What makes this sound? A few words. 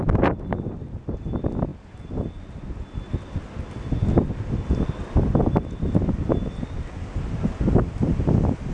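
wind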